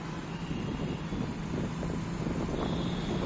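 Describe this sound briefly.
Auto-rickshaw engine running, heard from inside the moving rickshaw, over steady city traffic noise, with short vehicle horn toots now and then.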